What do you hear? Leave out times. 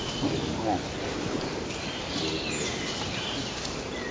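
Outdoor ambience: a steady hiss of background noise with a few short, high bird chirps scattered through it.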